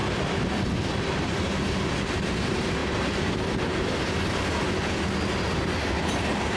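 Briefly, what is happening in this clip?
Freight train of covered hopper cars and tank cars rolling past close by: a steady, loud rolling noise of steel wheels on the rails.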